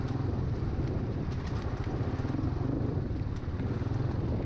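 Wind buffeting hard on the microphone over a running vehicle engine, as on a ride at speed.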